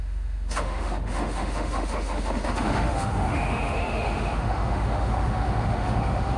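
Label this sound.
truck engine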